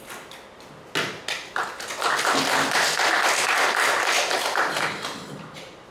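A small audience clapping: a few scattered claps about a second in, swelling into brief applause and dying away near the end.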